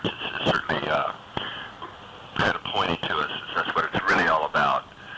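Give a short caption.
Speech only: a voice talking steadily in a thin, telephone-quality sound.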